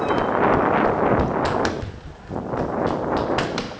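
Running footsteps on a stone floor, with loud rustling noise on the camera's microphone as the runner sprints, and several sharp footfalls in the second half.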